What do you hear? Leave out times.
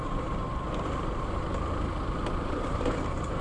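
Motorcycle engine running steadily at low trail speed on a rough dirt track, heard from the bike's own handlebars.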